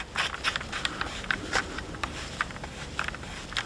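Knurled end cap being screwed by hand onto the CO2 capsule tube under the barrel of an Umarex HDX.68 pump-action air shotgun: faint, scattered small clicks and scrapes of the threads and fingers turning the cap.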